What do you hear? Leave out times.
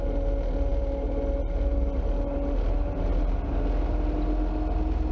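Front-end loader's Yuchai diesel engine running steadily under load while driving, heard from inside the cab.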